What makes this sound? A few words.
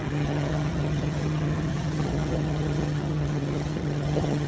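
outboard motor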